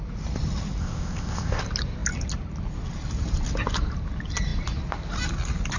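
Hands squeezing and moving wet, soaked taro pieces in a steel bowl, with scattered small clicks and one sharp click about four and a half seconds in. A few short bird calls sound in the background.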